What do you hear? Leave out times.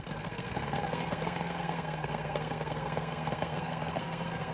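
Evinrude 88 SPL V4 two-stroke outboard cold-started with the key after winter storage. A sharp click.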